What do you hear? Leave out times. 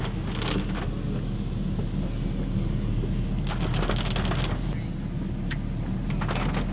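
Steady road noise of a car driving on a wet road, a low rumble from the tyres and engine with frequent crackling over it.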